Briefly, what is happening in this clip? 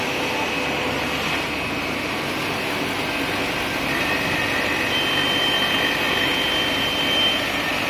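Intermittent IML label die-cutting machine with automatic stacker running: a steady mechanical running noise, with thin high whining tones that come and go.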